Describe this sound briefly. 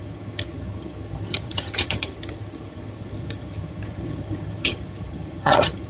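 Small screwdriver working the screws out of a mini plastic pump housing: irregular clicks and light scrapes of metal on screw heads and plastic, a few of them louder.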